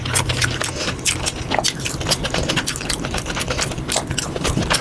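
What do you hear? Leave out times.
Close-miked eating sounds played at double speed: rapid wet chewing, lip smacks and clicks as mutton curry and rice are eaten by hand, with squelches of fingers mixing rice into the curry.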